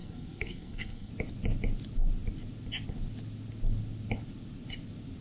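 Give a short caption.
A stylus tapping and stroking on the glass screen of a 12.9-inch iPad Pro while drawing: irregular short plastic ticks, sometimes in quick runs, over a low steady hum.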